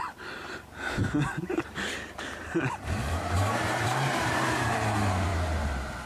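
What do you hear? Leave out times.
Saturn S-Series sedan's four-cylinder engine revving up and falling back as the car slides and spins its wheels on gravel.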